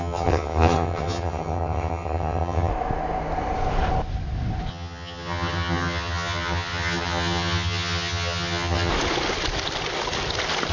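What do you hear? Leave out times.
Wind buffeting the microphone, a rough steady rushing.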